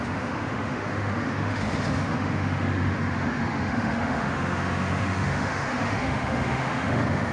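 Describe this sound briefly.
Road traffic on a multi-lane city street.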